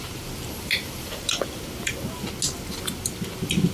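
A person eating chicken rice porridge, chewing with a few sharp clicks and smacks scattered through. A low voice-like sound begins near the end.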